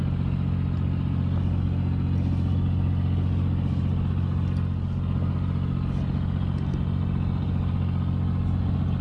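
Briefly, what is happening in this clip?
A fishing boat's engine running steadily, a low, even drone.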